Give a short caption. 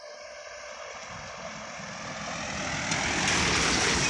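Trucks driving past.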